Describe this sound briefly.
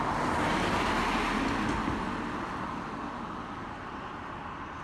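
Road vehicles passing close by in turn.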